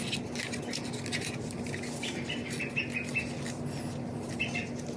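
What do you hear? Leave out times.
A few sharp clicks and light taps as hands handle the drone's plastic body and a microSD card on a table.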